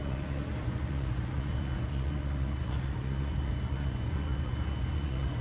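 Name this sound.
crane engine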